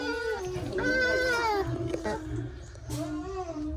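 Bamboo rats giving whining, moaning calls: three calls, with the middle one longest and wavering in pitch.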